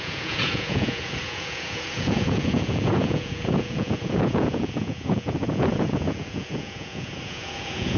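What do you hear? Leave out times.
Wind buffeting the microphone in irregular gusts.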